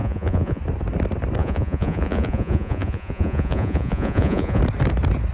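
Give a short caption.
Wind buffeting a phone's microphone from a moving car, a loud, rumbling rush with frequent crackles, over the road noise of passing traffic.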